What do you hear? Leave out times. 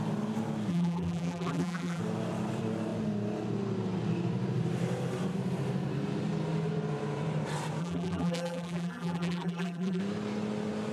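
Several speedway race car engines running together on the oval, their pitch rising and falling as the cars accelerate down the straights and lift for the corners.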